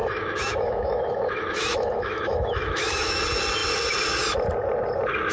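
Diecast Masters 1:20 CAT 330D L all-metal RC excavator working: its electric motors whir in short bursts, four or five times, the longest around the middle, as the boom and arm move. A steady low rumble runs underneath.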